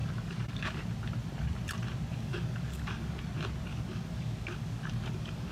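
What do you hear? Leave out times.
Close-up chewing and crunching of crispy fried chicken: many small crackles throughout.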